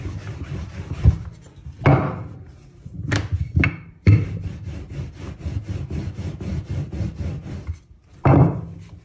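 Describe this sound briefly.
Rolling pin rolling out thin samosa pastry dough: a steady rubbing, broken by several sharp knocks.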